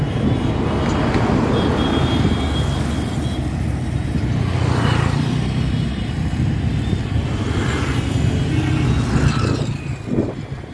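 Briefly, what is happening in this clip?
A motor vehicle's engine running steadily at road speed, with tyre and wind noise.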